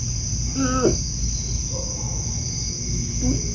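Steady high-pitched trilling of insects over a low background hum, with a short pitched noise about half a second in.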